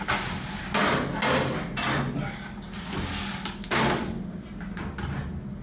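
Sharp metal knocks and clanks as a commercial deep fryer's drain pipe and cabinet door are handled and taken off, the loudest about a second in and about three and a half seconds in, over a steady low hum.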